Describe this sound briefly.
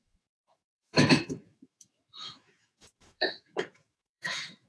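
A person clearing their throat and coughing a few times, with a few short clicks in between.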